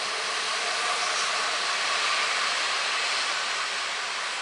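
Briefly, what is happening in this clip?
SA133 diesel railcar passing close by on jointed track, its run of wheel and engine noise building up, peaking mid-way and fading.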